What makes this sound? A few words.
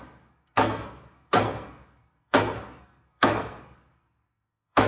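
pistol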